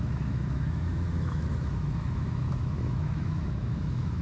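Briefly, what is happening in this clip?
Motorcycle engine idling steadily close by, a constant low rumble with no revving.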